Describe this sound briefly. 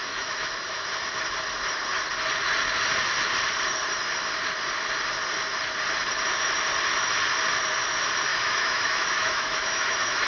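Piaggio Beverly 500 maxi-scooter cruising at road speed.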